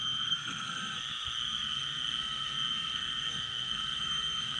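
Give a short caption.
Small CNC milling machine running, its spindle giving a steady high whine while an end mill cuts a white Delrin block.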